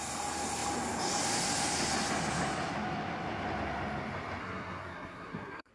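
Red diesel shunting locomotive passing close by on the platform track: a steady low engine drone under wheel and rail noise that grows to its loudest one and a half to two and a half seconds in. The sound cuts off abruptly about five and a half seconds in.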